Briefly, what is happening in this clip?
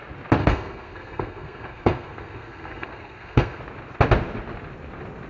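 Aerial firework shells bursting.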